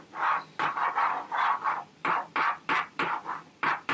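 Chalk scratching on a chalkboard as a word is written out, in short separate strokes, about three to four a second.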